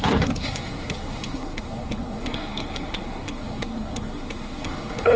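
Low steady hum inside a parked car, with a single sharp thump about half a second in and a few faint clicks of phone keys in the middle. Near the end a steady telephone ringback tone starts as a call is placed.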